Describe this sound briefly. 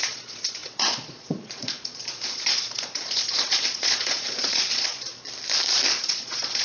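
Packing tape and plastic wrapping crinkling, crackling and tearing as a tightly taped parcel is cut open with a folding knife and peeled by hand.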